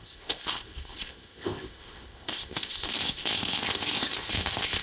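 Rustling, crackling handling noise from hands moving cloth on bedding. Quick scratchy crackles come sparsely at first, then thicken and get louder about halfway through.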